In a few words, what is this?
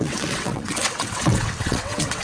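fish splashing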